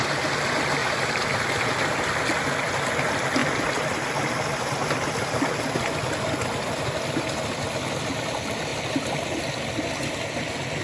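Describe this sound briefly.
Small woodland brook running over mossy rocks and spilling down a low cascade.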